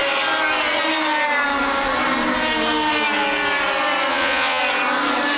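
Several 100cc two-stroke kart engines running at high revs, overlapping, their pitch sliding down as the karts go by.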